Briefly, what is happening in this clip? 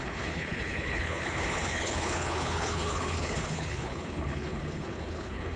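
Steady low street rumble.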